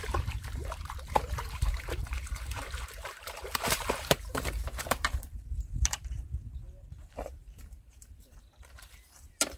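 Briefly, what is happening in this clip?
Hooked rohu splashing in shallow water as it is drawn in to the bank.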